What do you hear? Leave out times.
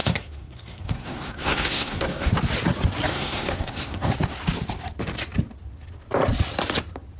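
Cardboard parcel being opened by hand: packing tape tearing off the cardboard and crumpled kraft packing paper rustling and crinkling, in irregular bursts with small knocks of the box.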